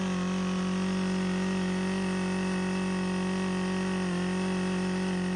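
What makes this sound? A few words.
chainsaw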